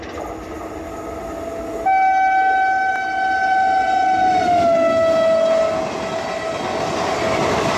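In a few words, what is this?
train horn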